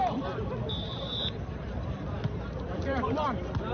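Crowd chatter around an outdoor volleyball court, with a short steady high whistle blast about a second in. Near the end, a single sharp smack of a hand hitting the volleyball, the loudest sound, as players shout.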